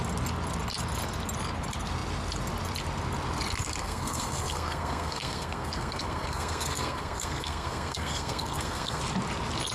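Scattered light clinks and taps of cutlery and plates, with some chewing, over a steady low rumble.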